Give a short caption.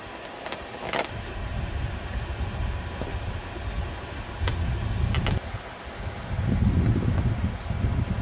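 Handheld camcorder handling noise outdoors: scattered sharp clicks and knocks over a steady hiss.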